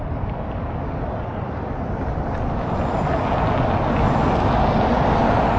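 Street traffic: a passing vehicle's noise swells and grows louder over the second half, over a steady low rumble.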